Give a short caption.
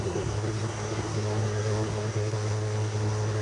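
Steady low engine drone that holds level throughout.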